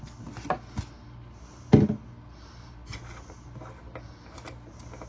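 Light clicks and knocks of plastic parts of a portable mini blender being handled, with one louder thump about one and a half seconds in, over a low steady hum.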